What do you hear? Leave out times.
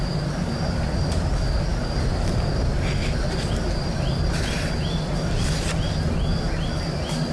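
Crickets chirping in a steady, even pulse over a low steady hum.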